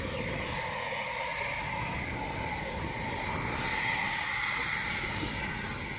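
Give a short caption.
Eurofighter Typhoon's twin EJ200 turbofan engines running at low power as the jet rolls on the ground: a steady whine of several high tones over a continuous rushing noise.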